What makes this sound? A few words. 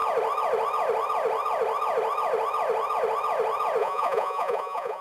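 siren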